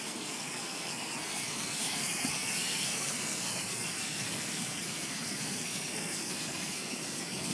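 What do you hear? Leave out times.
Storm-surge waves breaking and seawater rushing over flooded shore ground in a continuous wash of surf, driven by a cyclone.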